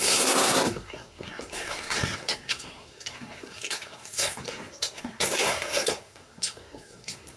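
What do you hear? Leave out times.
Two people eating spaghetti with chopsticks: wet noodle slurps and chewing, in irregular bursts.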